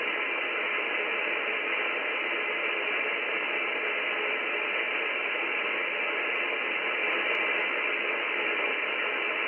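Icom IC-7300 HF transceiver on the 10-meter band giving out a steady, even hiss of band static through its speaker, cut off above about 3 kHz, with no station coming through.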